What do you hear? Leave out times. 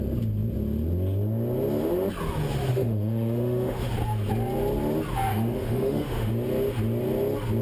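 Nissan S13 drift car's engine heard from inside the cabin, revving up and down over and over through a drift run, with tyres squealing at times.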